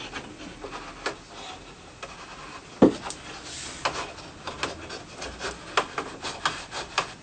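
Handling noises on a wooden pantograph router jig: light rubbing and small wooden clicks, with one sharper knock about two and a half seconds in.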